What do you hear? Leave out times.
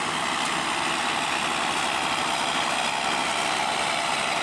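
Two tractors, a John Deere 6620 and a New Holland TM120, with their diesel engines working under load as they pull ploughs, growing steadily louder as they draw near.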